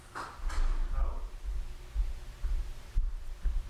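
Someone coming in through a house's front door: a run of low, irregular thuds and bumps with a few sharper knocks.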